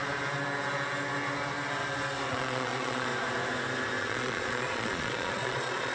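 Small model-aircraft engines running steadily, a dense drone of several pitches at once with no change in speed.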